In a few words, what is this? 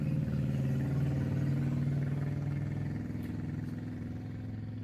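vehicle engine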